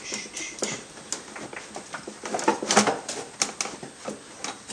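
Irregular light metallic clicks and knocks of engine parts and bolts being handled by hand while an intake manifold is fitted onto its studs.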